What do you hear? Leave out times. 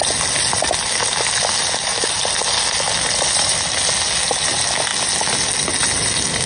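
Marinated fish pieces frying in oil in a small kadhai: a steady high sizzle with scattered pops and crackles of spitting oil.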